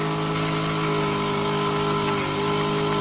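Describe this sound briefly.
Small brass V-twin model steam engine running on steam from an electric steam cleaner turned down low, with the cleaner's pump.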